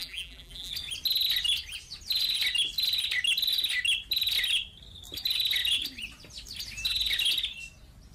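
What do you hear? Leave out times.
Prenjak (tailorbird) calls from a bird-lure recording.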